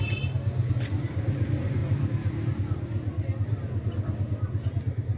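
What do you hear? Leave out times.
A steady low rumble with a rapid, even throb, like a small engine idling.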